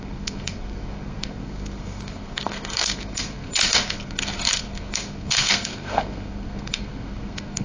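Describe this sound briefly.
Olympus OM-1 35 mm film SLR and its Zuiko lens being worked by hand: a series of sharp mechanical clicks, singly and in quick runs, with a few short ratcheting rasps.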